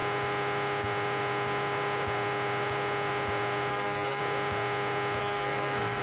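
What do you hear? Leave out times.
Cessna 172 engine and propeller droning steadily in level cruise flight, a constant hum with several fixed tones heard in the cockpit, with no change in power.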